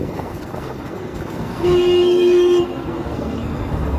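A vehicle horn sounds one steady blast of about a second, a little under two seconds in, over the steady noise of street traffic; a low traffic rumble builds near the end.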